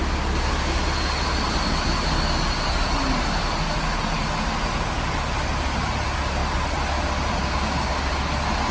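Steady low rumble and hiss of idling double-decker buses.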